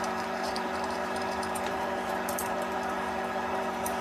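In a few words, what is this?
Allen key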